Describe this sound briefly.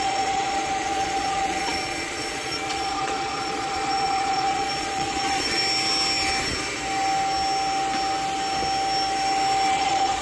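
Upright vacuum cleaner with a powered brush head running on carpet: a steady motor drone with a constant high whine.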